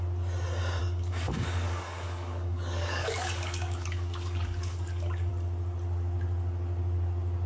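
Bathwater sloshing and splashing in a bathtub as a man lowers himself under the surface, with a single thump about one and a half seconds in. A steady low hum runs underneath and is all that remains once he lies still under the water.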